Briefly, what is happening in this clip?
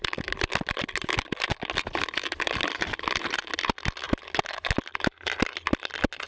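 Dog-worn GoPro camera knocking and rattling as the dog runs through leaf litter: a fast, irregular clatter of knocks and rustles, with a low rumble joining in the later part.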